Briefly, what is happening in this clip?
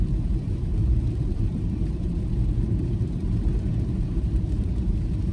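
Steady low rumble of a car's road and engine noise while driving on a wet road, heard from inside the cabin.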